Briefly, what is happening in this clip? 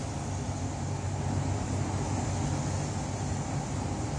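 Paint booth ventilation fans running with a steady hum, under the hiss of a compressed-air spray gun spraying paint.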